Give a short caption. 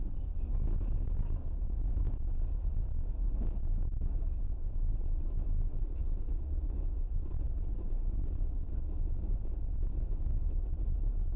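Osaka New Tram 100A-series rubber-tyred people mover running along its concrete guideway, heard from inside the front of the car beside the cab: a loud, steady low rumble of tyres and drive, distorted by clipping, much like a vehicle on an ordinary road.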